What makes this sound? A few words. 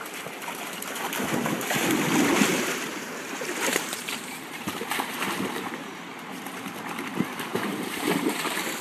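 water splashing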